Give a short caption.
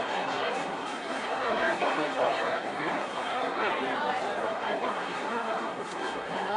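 Crowd chatter: many people talking at once.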